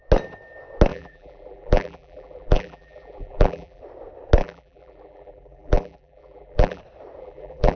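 Semi-automatic pistol fired ten times at a steady pace, about one shot a second, each sharp crack followed by a short echo off the range.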